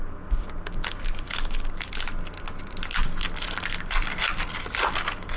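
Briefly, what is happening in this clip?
A trading card pack's wrapper being torn open and crinkled by hand.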